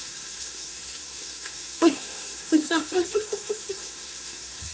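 A woman laughing: one burst about two seconds in, then a quick run of short "ha-ha" pulses lasting about a second, over a steady faint hum.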